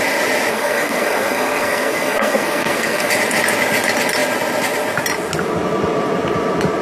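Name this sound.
cooking pot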